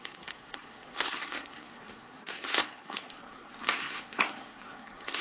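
Crisp crust of a freshly baked round loaf of white bread crackling as fingers press on it, in several short bursts, the loudest near the end.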